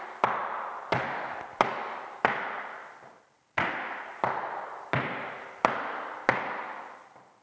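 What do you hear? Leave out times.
Flamenco shoes striking a wooden floor in a bulerías marking step.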